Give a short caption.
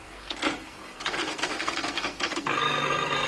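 Scattered knocks and clatter.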